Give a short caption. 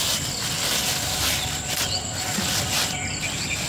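Handling sounds: a plastic bag rustled and worked over a plate, with a few sharp clicks, over a steady high-pitched insect drone.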